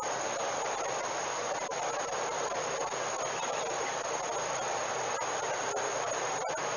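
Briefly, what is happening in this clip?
Steady, high-pitched insect trill of the cricket kind, one continuous unchanging tone.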